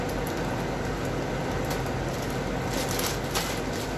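A steady low hum of room machinery, with faint crinkles and ticks of a plastic grow bag being slit open with a craft knife and pulled apart, a little louder about three seconds in.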